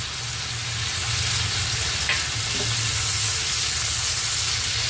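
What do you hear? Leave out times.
Oil sizzling steadily in a frying pan over a high flame as chopped tomato goes in among frying long beans and is stirred with a silicone spatula.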